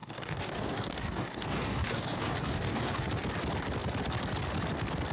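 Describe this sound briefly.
Remote-control car running and driving close to the microphone.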